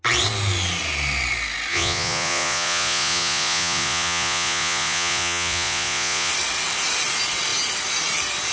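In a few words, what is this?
angle grinder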